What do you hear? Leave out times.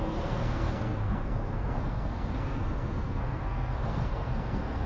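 City street traffic.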